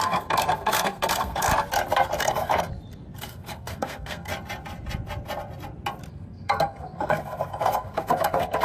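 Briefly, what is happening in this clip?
A socket wrench ratchets rusted bolts loose from a steel saw base in two spells of rapid clicking.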